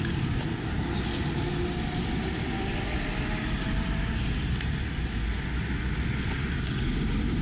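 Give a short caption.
Road traffic at a busy junction: a steady rumble of passing cars and wind on the microphone.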